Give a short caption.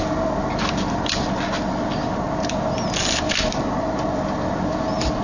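Shutter of a Nikon FE2 35 mm SLR camera clicking.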